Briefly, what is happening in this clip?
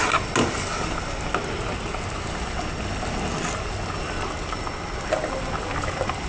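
Water with chicken feet boiling hard in a metal stockpot, a steady bubbling. Over it come sharp clinks of a metal ladle against the pot as the foam is skimmed off.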